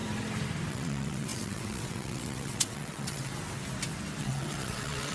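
Steady low mechanical hum, with a few short, sharp clicks of metal utensils.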